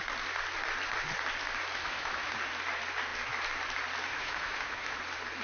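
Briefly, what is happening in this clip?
Congregation applauding, many hands clapping together.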